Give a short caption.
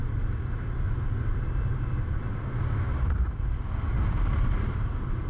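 Wind rushing through the open door of a small propeller jump plane, mixed with the engine's drone and buffeting the microphone.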